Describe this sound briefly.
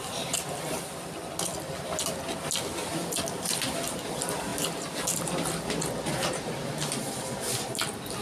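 Close-up wet chewing of a mouthful of rice and curry, with a string of sharp lip smacks and mouth clicks.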